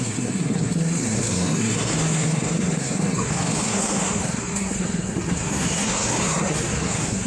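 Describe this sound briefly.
Sea water washing and churning, with wind on the microphone and a steady low drone. A few sharp clicks come through now and then.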